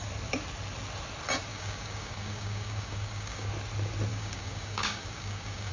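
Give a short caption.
Chopped okra frying in oil in a kadhai, a steady sizzle.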